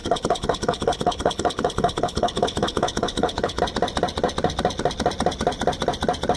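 Scott vacuum (flame-licker) engine running steadily, a sharp click at about seven a second as its sliding shutter opens and closes over the burner flames, over a steady hiss. The new shutter arrangement is working.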